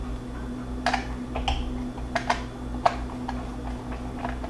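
A handful of faint, irregular clicks and ticks from a screwdriver working small screws out of the underside of a model's display base.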